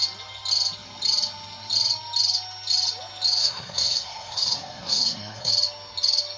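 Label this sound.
cricket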